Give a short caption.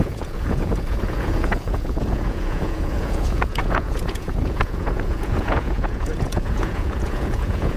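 Wind buffeting the microphone of a camera on a 2017 Trek Farley EX 8 fatbike descending a downhill mountain-bike trail. Over it come frequent sharp clicks and knocks as the bike jolts over the rough dirt.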